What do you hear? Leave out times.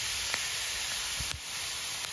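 Soy sauce poured into a hot pan of king oyster mushrooms, sizzling loudly.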